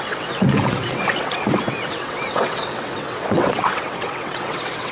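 Thumps and knocks of plastic pet carriers holding wolf pups being handled and set down on wooden boards, five or so separate knocks. A run of short, high arching calls comes between them about one and a half seconds in.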